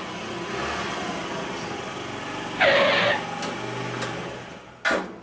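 Small motor scooter engine running steadily, with a brief louder burst about two and a half seconds in. The engine sound fades near the end, and a sharp knock comes shortly before it stops.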